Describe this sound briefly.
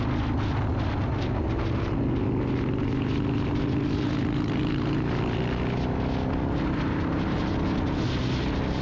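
1997 Harley-Davidson Dyna Low Rider's 1340 cc Evolution V-twin running as the bike pulls away and accelerates up through the gears, the pitch climbing and dropping at each shift.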